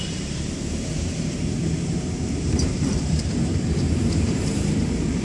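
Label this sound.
car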